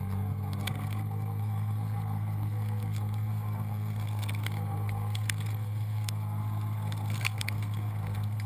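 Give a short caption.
A 4x4's engine running steadily as it drives through snow.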